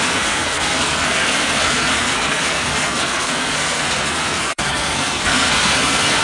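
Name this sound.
rain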